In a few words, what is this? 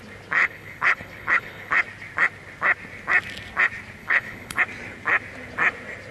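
duck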